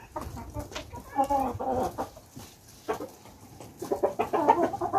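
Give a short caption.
Hens and roosters clucking in short, scattered runs of calls while they crowd around for food.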